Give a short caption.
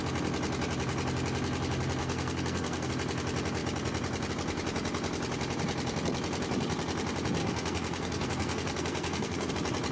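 Wooden boat's diesel engine running steadily with a rapid, even knocking beat.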